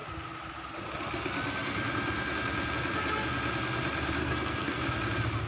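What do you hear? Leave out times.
Singer Simple electric sewing machine running, stitching along the fabric's edge.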